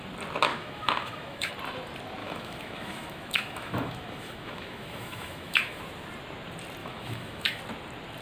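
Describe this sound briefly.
Close-up eating sounds of rice and fish curry eaten by hand: about a dozen short, wet mouth smacks and clicks at irregular intervals.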